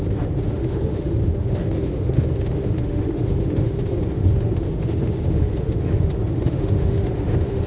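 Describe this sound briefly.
Steady low drone of a car driving at highway speed on a wet road in the rain, heard from inside the cabin: engine and tyre noise.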